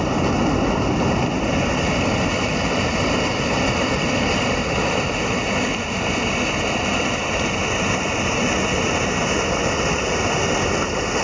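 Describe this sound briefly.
Small waterfall and rocky mountain stream rushing.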